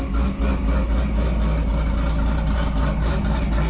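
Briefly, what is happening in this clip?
Supercharged 6.2-litre LS3 V8 of a 2012 Corvette Grand Sport idling steadily while it warms up after a cold start in freezing weather.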